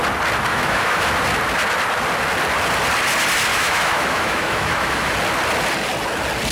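Small boat running at speed on the plane: a 50 hp Mercury outboard running hard under a steady, loud rush of wind on the microphone and churning water, with a faint steady engine hum.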